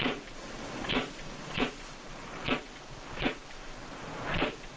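ASG Steyr M9-A1 CO2 airsoft pistol firing six single shots, irregularly spaced about a second apart, each a sharp short pop. Its slide is fixed and does not cycle, so each shot is a bare gas report with no blowback clack.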